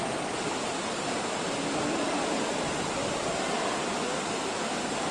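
Steady, loud din of a crowd of spectators and players shouting and talking at once in a hall, with no single voice standing out.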